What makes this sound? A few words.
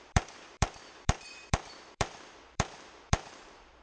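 pistol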